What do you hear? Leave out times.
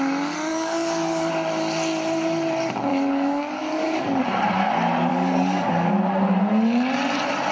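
Drift car engines revving hard, the pitch climbing, holding and dropping away several times as the cars slide through a corner, with tyres squealing.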